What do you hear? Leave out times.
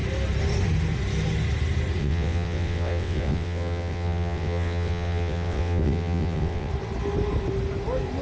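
Outdoor ambience of a steady low rumble, with indistinct voices talking in the background.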